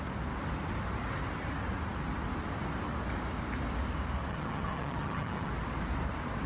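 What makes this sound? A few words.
traffic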